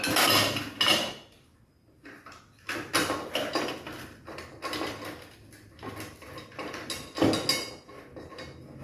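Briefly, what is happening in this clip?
Aluminium window profiles and metal hand tools being handled and set down on a workbench: irregular metallic clinks, taps and knocks.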